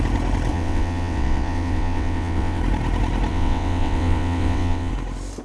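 Suzuki sport motorcycle engine running steadily, fading out near the end.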